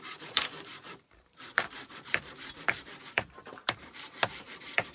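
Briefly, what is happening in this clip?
Machete work on green bamboo poles: many sharp, irregular knocks of the blade striking the bamboo over a steady scraping of metal on bamboo.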